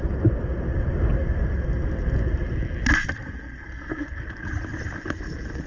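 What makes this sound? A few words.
speargun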